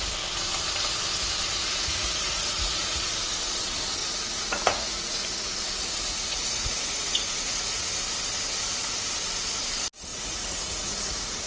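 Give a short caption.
Potato pieces sizzling steadily as they fry in hot oil in a kadai over a medium gas flame.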